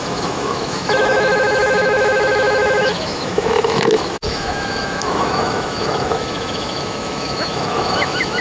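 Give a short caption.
Mountain countryside ambience: many faint bird calls scattered throughout over a steady, high, evenly pulsed insect chirring.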